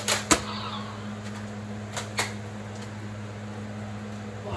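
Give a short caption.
Nerf blasters firing and foam darts striking furniture and boxes: scattered sharp clicks and snaps, some in quick runs of two or three.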